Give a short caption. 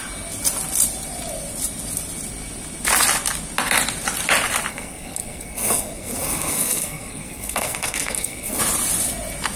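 Metal serving tongs clicking and scraping against a stainless steel tray as fried chicken pieces and crispy crumbs are picked up, mixed with crinkling of a thin plastic takeaway container.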